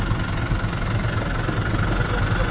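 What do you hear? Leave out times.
Steady low rumble of vehicle engines idling.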